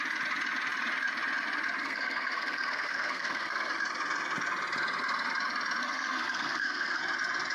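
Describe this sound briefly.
Steady whirring hiss of H0-scale model trains running on a layout.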